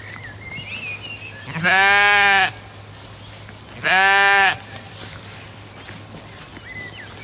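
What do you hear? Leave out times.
Zwartbles sheep bleating in wavering calls.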